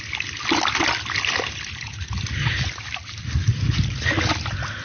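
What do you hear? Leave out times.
Water splashing and sloshing in a plastic bucket scooped full of pond water and holding live fish. The splashes are irregular.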